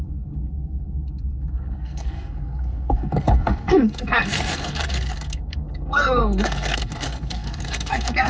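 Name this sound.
paper wrapper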